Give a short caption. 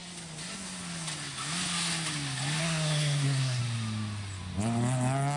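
Rally car engine coming closer, its revs falling in steps as it shifts down under braking.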